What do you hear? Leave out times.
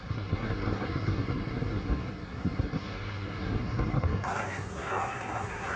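Gill-net fish tug underway on open water: a steady engine rumble under wind and spray rushing along the hull.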